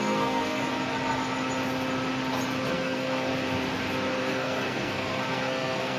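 Steady mechanical din of factory machinery, a constant hum over a wash of noise, cutting off suddenly near the end.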